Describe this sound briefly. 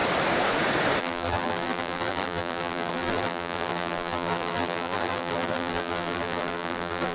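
Fast mountain stream rushing over rocks and riffles.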